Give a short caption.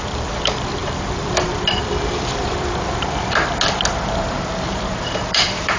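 Combination wrench working the clutch-adjuster lock bolt at a BMW K75's transmission clutch lever, tightening it after the free-play adjustment: a string of sharp, irregular metal clicks and ticks.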